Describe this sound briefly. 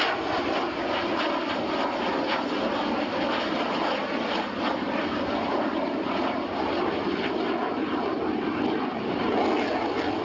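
Jet roar from the twin General Electric F404 turbofan engines of an F/A-18C Hornet flying past, loud and continuous.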